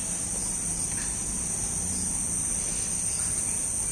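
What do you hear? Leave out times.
Insects chirring in a steady, high-pitched, unbroken drone.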